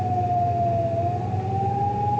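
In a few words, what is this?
tone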